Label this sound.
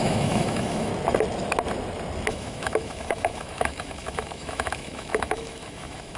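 bicycle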